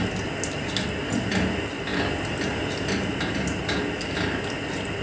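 Wooden spatula stirring chicken breast pieces in a frying pan: faint, irregular light clicks and ticks.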